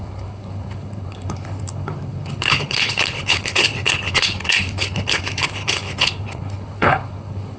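Hand-twisted pepper grinder cracking peppercorns: a quick run of dry clicks, about five a second, for nearly four seconds. A single knock follows near the end.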